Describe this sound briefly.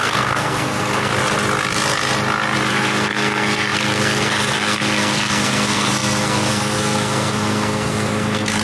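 Bandit Intimidator 12XP branch chipper, fuelled with bioethanol, running steadily while branches are fed in, with repeated bursts of crackling and grinding as it chips them.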